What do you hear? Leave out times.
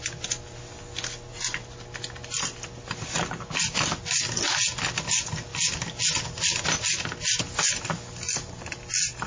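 Metal parts of a Carter AFB carburetor clicking and scraping as they are handled and pulled apart by hand.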